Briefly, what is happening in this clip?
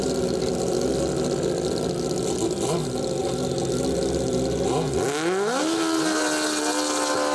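Drag-racing motorcycle engines idling and blipping.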